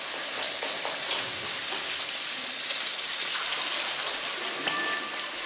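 Steady sizzling of batter poured into a hot frying pan on a gas stove.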